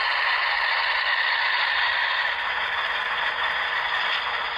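HO scale model of a Delaware & Hudson Alco PA diesel locomotive running on the layout track: a steady rattling hiss from its wheels and drive that eases off about two and a half seconds in as it comes to a stop.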